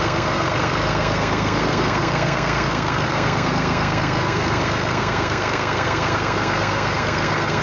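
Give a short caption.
Tractor engine running steadily at a fairly high speed.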